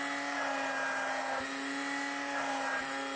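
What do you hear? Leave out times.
Dirt Devil 120 hand vacuum switched on, its motor spinning up quickly to a loud steady whine.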